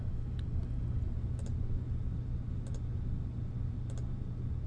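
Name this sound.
computer mouse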